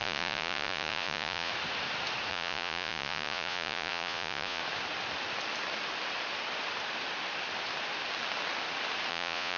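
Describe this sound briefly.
Fairly heavy rain falling steadily, an even unbroken wash of noise with no let-up.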